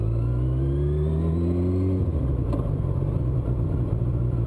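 Suzuki Bandit 1200S inline-four engine pulling under acceleration, its pitch rising for about two seconds, then dropping suddenly at an upshift and running on steady at lower revs, with wind rushing over the microphone.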